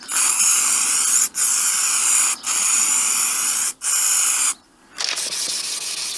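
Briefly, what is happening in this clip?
Irregular rubbing and scraping by hand.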